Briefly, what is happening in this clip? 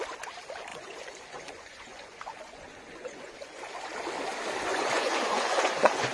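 Water washing and trickling.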